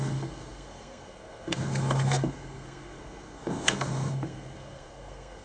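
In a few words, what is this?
test machine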